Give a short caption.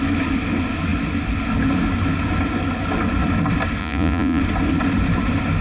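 Sailing yacht under way, heeled in a fresh breeze: a steady rush of water along the hull and bow wave, mixed with wind buffeting the microphone as a low rumble.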